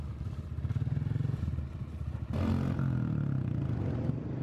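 Small dirt bike engine running at low revs during a slow turn; about two and a half seconds in, the note rises and gets louder as more throttle is given.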